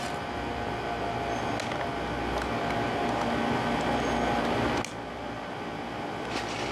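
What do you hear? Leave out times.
Handling noises of an airsoft rifle being packed into a padded gun bag: a few sharp knocks and rustles over a steady background hum.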